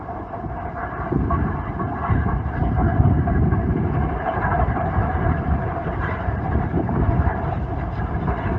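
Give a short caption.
Steam-hauled passenger train running across a viaduct: a steady rumble of the locomotive and coaches on the rails.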